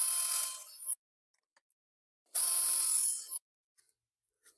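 Cordless drill running in two short bursts of about a second each, its bit drilling small holes through a plastic license-plate transponder holder.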